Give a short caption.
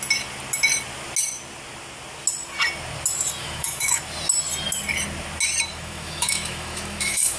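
Spoon and ceramic bowl clinking against a glass blender jar as boiled vegetables are tipped and scraped in.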